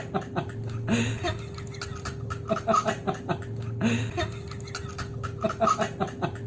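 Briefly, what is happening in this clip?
Laughter in short, recurring bursts over a steady faint hum.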